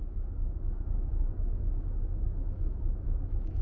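Outdoor ambience: a steady low rumble of distant city traffic, with no distinct events.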